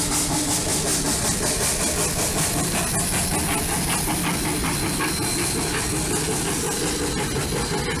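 1881 Baldwin-built Denver & Rio Grande Western C-16 steam locomotive No. 346 running past with its train, steam hissing steadily over the low running noise.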